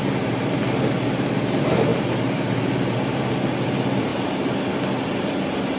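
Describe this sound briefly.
Inside a 2006 MCI D4500CL coach bus on the move: the diesel engine drones steadily under road and cabin noise.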